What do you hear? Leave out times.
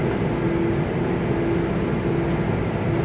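Steady low rumble with a faint hum that comes and goes, and no distinct events.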